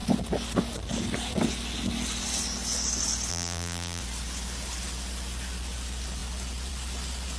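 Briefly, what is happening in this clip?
Motorcycle engine running steadily with a low, even hum.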